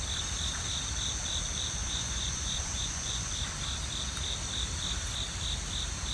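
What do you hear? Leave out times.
Insects chirping.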